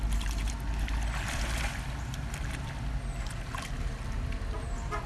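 Pond water sloshing and lapping around a person wading chest-deep and moving his body in the water, with a brief louder swirl of water about a second in. A steady low rumble runs underneath.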